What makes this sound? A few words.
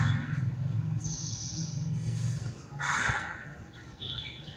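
crow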